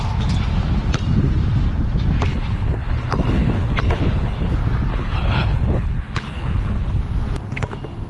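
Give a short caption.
Wind buffeting the microphone in a steady low rumble, with scattered sharp knocks of a Voit Super Dunk basketball bouncing on a hard outdoor court.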